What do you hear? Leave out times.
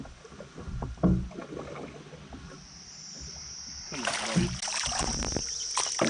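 Hooked smallmouth bass splashing at the side of a small aluminium boat as it is fought in and grabbed by hand.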